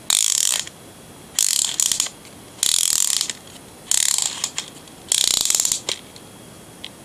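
Garcia Mitchell 710 Automatic clockwork fly reel's spring-driven mechanism ratcheting in five short bursts of about half a second each, roughly a second apart, some trailing off in a few quick clicks.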